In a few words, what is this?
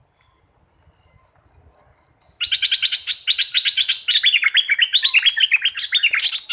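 bulbul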